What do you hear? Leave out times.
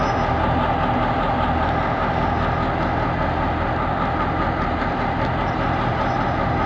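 EMD 645 V8 diesel engine of a DBR-class locomotive idling steadily.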